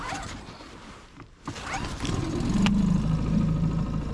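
Tohatsu 20 hp outboard motor starting a little under two seconds in, then running steadily.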